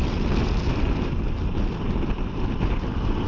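Wind buffeting the microphone over the steady engine and road noise of a touring motorcycle riding at road speed in gusty crosswinds.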